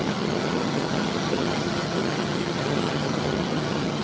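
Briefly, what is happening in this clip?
CTA 'L' rapid-transit train running on the tracks, wheels clattering over the rail joints with a faint wheel squeal.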